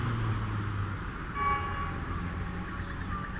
Overland Train to Melbourne, 8:45am, Littlehampton, South Australia, - Overland Train to Melbourne 8:45am
Every day the Overland Train between Adelaide & Melbourne passes here.
Mon, Wed & Fri it passes at about 8:45am heading east to Melbourne, Victoria.
On Tue, Thu & Sat it passes at about 4:45pm on it's way back to Adelaide.
I live about 600 metres from here.
AT-3032 stereo pair were set up on the South West corner of the T-Junction near the row of planted trees.
Recorded at 8:45am on Friday 5 September 2008